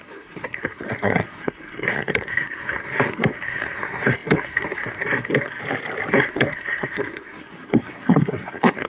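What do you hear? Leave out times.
Recorded underwater at the steel nozzle of a Golden Sniffer Model 625 HD P hand suction dredge: gravel and small rocks clatter and knock against the nozzle as they are sucked in, over a rush of water.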